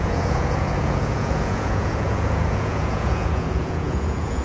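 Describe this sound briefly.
Street traffic noise as an articulated tram approaches along the track and runs past close by.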